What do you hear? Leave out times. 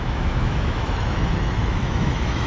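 City road traffic: cars running past on the street.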